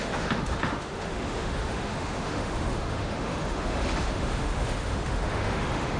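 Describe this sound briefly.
Steady rumble of passing vehicles.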